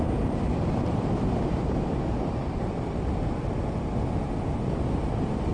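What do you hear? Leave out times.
A Honda CB500X's parallel-twin engine running at a steady cruise, with wind rushing over the microphone of the rider's camera.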